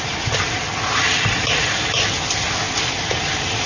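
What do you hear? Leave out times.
Shrimp, tomatoes and onions sizzling steadily in a stainless-steel wok while being stirred with a wooden spatula, which knocks sharply against the pan a few times.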